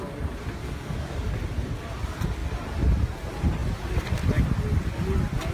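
Wind buffeting the microphone in irregular gusts, with faint voices and a few brief sharp clicks.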